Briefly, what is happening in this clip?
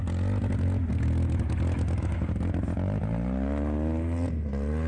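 Car engine revving up and down over and over as a stripped-down, roofless car is driven hard across a rough field.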